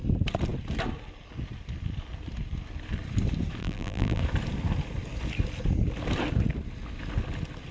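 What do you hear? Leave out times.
Wind buffeting the microphone of a camera on a mountain bike riding downhill, over a steady low rumble of tyres on a dirt trail.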